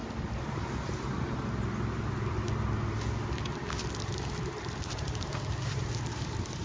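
A steady low mechanical hum, with a few faint light ticks and scuffs of shoes on asphalt shingles.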